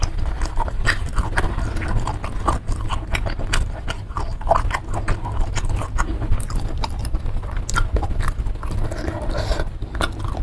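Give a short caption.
Close-miked chewing and crunching of crispy fried chicken (ayam geprek) eaten by hand with rice: a steady run of short crunchy bites and mouth clicks.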